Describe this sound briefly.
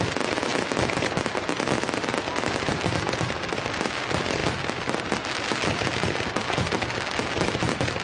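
Fireworks finale barrage heard from close beneath: shells bursting in dense, unbroken succession, many bangs overlapping with no pause.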